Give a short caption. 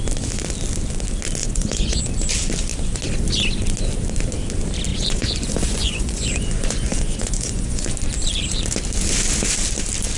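Fire crackling, with frequent sharp pops and snaps over a steady low rustle.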